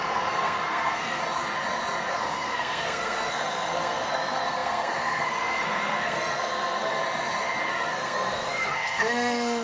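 Handheld electric heat gun running steadily, its fan blowing hot air with a steady whine over liquid epoxy resin to make the piped petals spread and bloom. A brief hummed voice sound comes about nine and a half seconds in.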